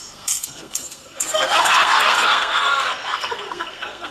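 A few sharp metallic clinks of a utensil against a pan. About a second in, an audience breaks into laughter, loudest around one and a half seconds in, then fading.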